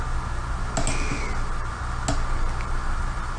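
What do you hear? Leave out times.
Computer mouse button clicking: about six single, sharp clicks at uneven intervals, quiet against a faint steady hum.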